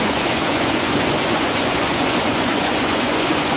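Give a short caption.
Steady, unbroken rush of flowing water from a mountain stream.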